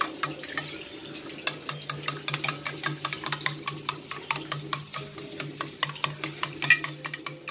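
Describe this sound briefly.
Steel spoon beating eggs in a steel tiffin box: rapid, regular clinks of the spoon against the metal sides.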